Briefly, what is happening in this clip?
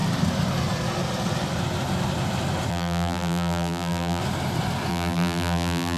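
Kubota tracked rice combine harvester's diesel engine running steadily as the machine works through deep paddy mud.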